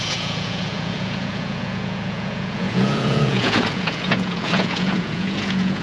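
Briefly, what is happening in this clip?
Fiat Panda 4x4's engine running under load, its pitch rising and falling again and again as the throttle is worked.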